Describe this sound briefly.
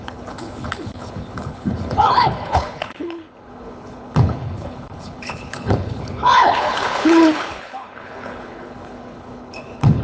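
Table tennis rallies: the ball clicking off rackets and the table in quick runs of hits, with a few louder thumps.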